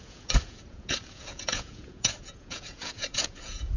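Metal spade blade scraping and cutting into loose soil and straw, a series of sharp scrapes about one every half second as soil is pushed back over planting holes. A low wind rumble on the microphone builds near the end.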